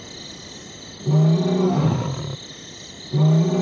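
Male lion roaring, two roars in a bout: one about a second in and another just past three seconds, each a low, drawn-out call. These are the calls by which lions keep in touch with one another over distance.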